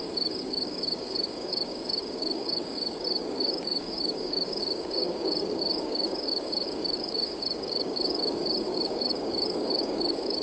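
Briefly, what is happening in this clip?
Distant jet noise from the Blue Angels' F/A-18 Hornet formation.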